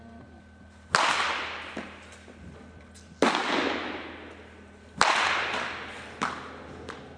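Baseball bat striking pitched balls: three sharp cracks about two seconds apart, each echoing for about a second through a large indoor batting facility, with a few lighter ticks in between.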